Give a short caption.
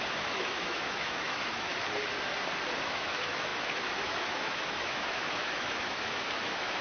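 Steady splashing of water falling in a large indoor fountain, with a murmur of voices behind it.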